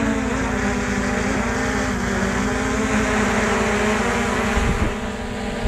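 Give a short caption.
Quadcopter camera drone hovering close by and setting down on a sloped car hood: a steady buzzing whine from its propellers that wavers in pitch as the motors correct, over a low rumble of rushing air.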